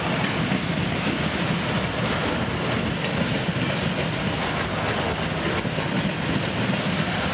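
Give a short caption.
A CSX freight train of loaded hopper cars rolling past close by: a steady rumble and clatter of steel wheels on rail that holds throughout.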